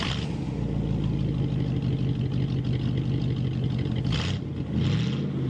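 1966 Oldsmobile Toronado's 425 cubic-inch V8 running at idle, with a quick rev about four and a half seconds in.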